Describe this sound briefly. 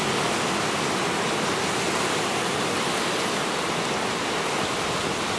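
Rough Mediterranean surf breaking onto a rocky shore: a steady, unbroken rush of breaking waves and foam, with no gap between one breaker and the next.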